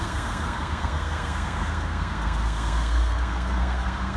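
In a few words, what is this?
road traffic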